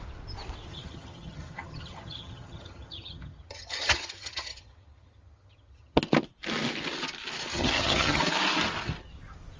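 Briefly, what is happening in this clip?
Metal baking trays scraping and clinking on the brick floor of a wood-fired oven, in several separate scrapes with a few sharp clinks.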